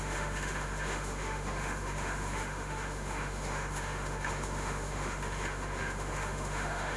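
Shrimp trawler's engine running steadily: a loud, even, low drone that does not change.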